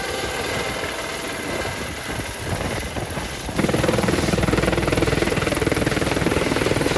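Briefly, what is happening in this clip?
Helicopter rotor noise from Airbus H130 (EC130) helicopters: a fast, steady chop of the blades over engine noise as one lifts off and climbs.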